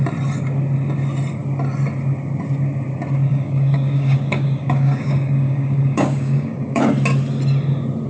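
Steel spoon scraping and tapping grated carrot off a plate into an aluminium pot: scattered light clicks, with two louder knocks about five and a half and six and a half seconds in. A steady low hum runs underneath.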